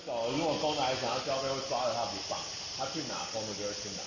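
People talking, the words not made out, over a steady high hiss.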